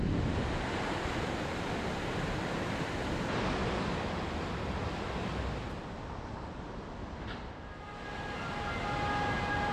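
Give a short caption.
The flood-swollen Adige river rushes past as a steady noise.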